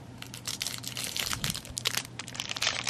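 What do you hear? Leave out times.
Thin plastic candy-cane wrapper crinkling and tearing as it is handled and opened.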